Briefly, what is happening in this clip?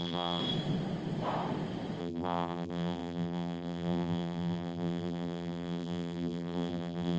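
Steady background room noise, an even low hum with no speech.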